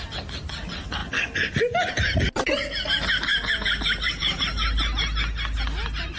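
Laughter: a run of quick, high-pitched laughs, with a loud low burst just after one and a half seconds in.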